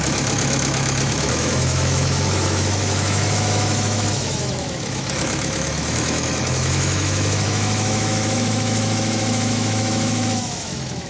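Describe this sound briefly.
Large farm-machine diesel engine running loudly.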